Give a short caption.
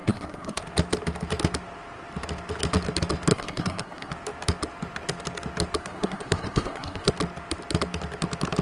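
Typing on a computer keyboard: quick runs of keystrokes broken by short pauses, over a faint steady hum.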